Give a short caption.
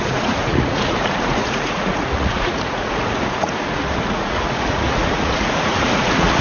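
Rushing river rapids and splashing water around a whitewater kayak, with paddle strokes in the water and wind buffeting the camera microphone.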